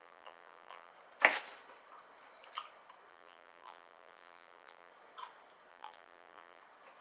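Soft, irregular clicks and smacks of edamame being squeezed out of the pod into the mouth and chewed, with a sharper click about a second in and another near the end.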